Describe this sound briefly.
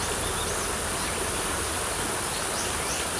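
Small stream cascade pouring over rocks, a steady rush of water. Scattered short bird chirps come and go over it, with a steady high-pitched insect drone behind.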